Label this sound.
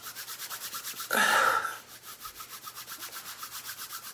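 hands rubbing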